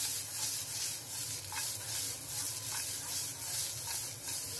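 Julienned carrots sizzling in a frying pan as the pan is tossed to turn them, a steady frying hiss with a single sharp knock near the end.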